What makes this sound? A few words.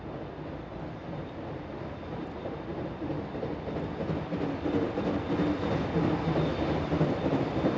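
steam train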